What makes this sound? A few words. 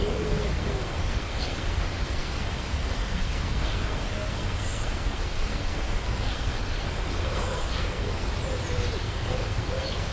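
spoon on bowl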